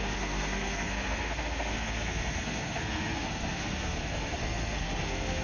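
Freight train's open-top wagons rolling past on the track: a steady, even rumble of wheels on rails.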